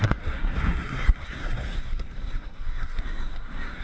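Wind buffeting the microphone on a moving steel roller coaster train, over the low, continuous rumble of its wheels on the track.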